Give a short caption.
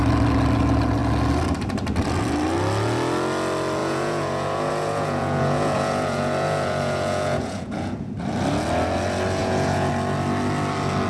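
Mud-bog truck engines revving hard under load through deep mud. The pitch climbs steadily.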